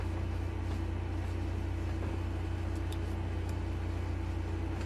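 A steady low hum, with a few faint ticks from a marker tip on paper.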